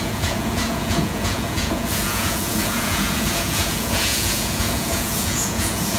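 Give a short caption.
FOODIE industrial tank-cleaning vacuum sucking cutting-fluid sludge from the bottom of a machine's coolant tank through its hose, a steady hiss of air and liquid.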